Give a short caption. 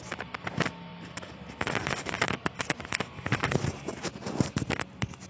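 Backstage ambience from the played video.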